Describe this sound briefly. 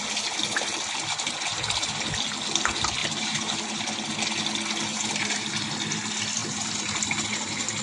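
Water pouring and splashing steadily into a koi pond, with the small splashes of koi at the surface.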